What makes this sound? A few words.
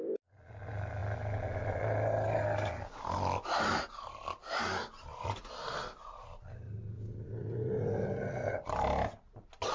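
pigeon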